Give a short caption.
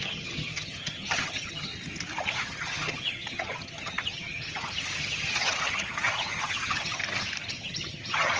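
Shallow muddy water splashing and sloshing as hands and legs move through it and pull out water plants, with scattered sharp clicks.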